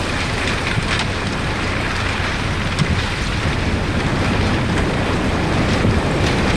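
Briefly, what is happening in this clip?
Masses of thin, broken lake-ice shards jostling and grinding against each other as waves push them onto the shore: a steady dense crackling and tinkling, with scattered sharper clicks.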